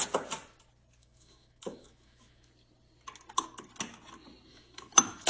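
A cordless impact tool and socket working the motor-mount bolts in short bursts, loosening them a little at a time: a quick burst of sharp metallic clicks at the start, a few scattered clicks in the middle, then a fast run of rattling clicks near the end.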